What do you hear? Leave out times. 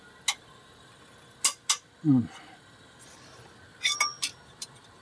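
Metal hand tools clinking and knocking: a wrench with a length of pipe slipped over it as a breaker bar, worked on a tight bolt. A few single clinks come first.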